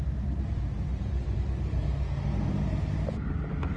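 Steady low rumble of car engines and road traffic.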